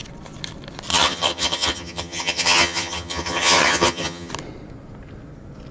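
Foil wrapper of a Panini Chronicles basketball card pack being torn open and crinkled, in three loud rustling bursts about a second and a half apart amid lighter crackling.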